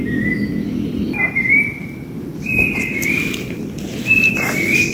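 A forest bird calling: four whistled phrases of about a second each, wavering slightly in pitch, over a steady low background noise.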